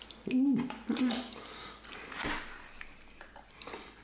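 Neck bones in gravy lifted with metal tongs from a glass serving bowl: faint wet squishing and one sharp click of the tongs about two and a half seconds in. Two brief voiced sounds come in the first second and a half.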